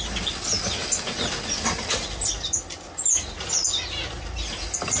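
Small aviary finches chirping: short, high calls scattered throughout, a few louder ones about three seconds in and near the end, over a low steady rumble.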